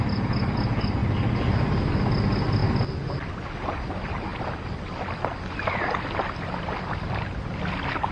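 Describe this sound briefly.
Shallow sea water splashing and lapping as people wade, an uneven rough noise with many small splashes.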